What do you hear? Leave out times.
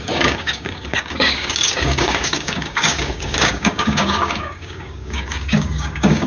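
Caged budgerigars and finches calling with short chirps and nasal honk-like calls while they feed, with a few sharp clicks.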